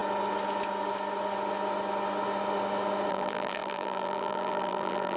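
Electric wire stripping machine running with a steady hum as thick aluminium cable is drawn through its blades, slitting the insulation. A few sharp cracks come through, about half a second in and again around three and a half seconds in.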